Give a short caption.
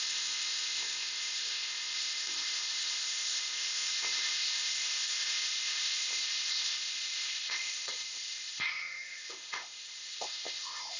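Marinated pork and dried chillies sizzling steadily in a large aluminium wok while a spatula stirs and scrapes them around the pan.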